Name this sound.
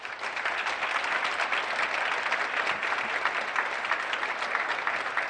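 applause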